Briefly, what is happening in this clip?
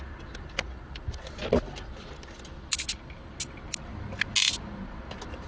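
Handling noises of a thin plastic drink bottle and a hot glue gun.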